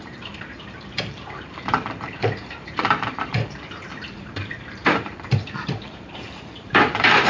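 Scattered soft taps and clicks of a paintbrush dabbing paint onto paper and tapping in a foil paint tray, with one louder one near the end.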